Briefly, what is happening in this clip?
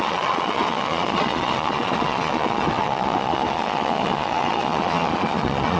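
A WAG-9 electric locomotive sounds one long horn blast as it approaches. The horn grows louder.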